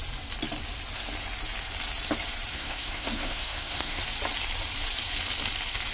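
Hot oil sizzling steadily in a kadhai as cumin seeds and ginger-garlic paste fry, with a spatula stirring and scraping the pan, giving scattered short clicks and taps.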